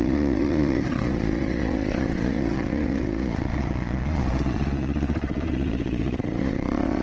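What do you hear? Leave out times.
Dirt bike engine running continuously under way on rough trail, its speed rising and falling a little with the throttle, with clatter from the bike over the ground.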